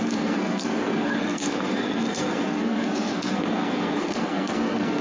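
Pomegranate peel and pith being pulled apart by hand, wet squishy tearing with scattered small clicks at irregular moments, over a faint steady low hum.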